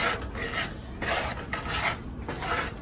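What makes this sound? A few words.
wooden spoon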